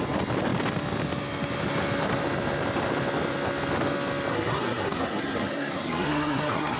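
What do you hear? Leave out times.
Yamaha 40 hp outboard motor running steadily at speed, pushing a speedboat heavily loaded with cargo, with wind and water rushing past.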